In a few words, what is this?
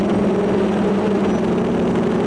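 quadcopter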